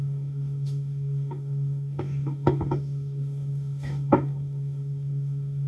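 Knife cutting through a rolled omelette and tapping a wooden cutting board several times, the sharpest tap about four seconds in, over a steady low hum.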